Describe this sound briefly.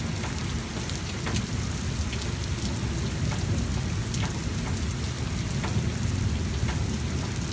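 Steady rain falling in a thunderstorm.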